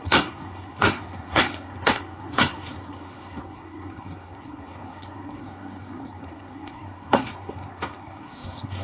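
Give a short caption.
Knife chopping vegetables on a tabletop in sharp, separate chops.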